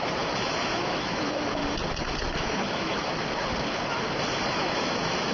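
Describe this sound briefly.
Steady rushing of a rocky mountain stream and its small cascades, with a few sharp splashes of stones thrown into the water scattered through.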